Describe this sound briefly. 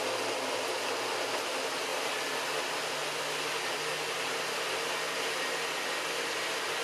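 Old countertop blender running steadily at full speed, whirring as it purées ice, raspberries, tequila and lime juice into a frozen margarita.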